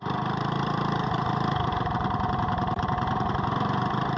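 Small single-cylinder go-kart engine running at a steady speed, its firing heard as a fast, even pulsing. It starts abruptly, with a brief dip about three seconds in.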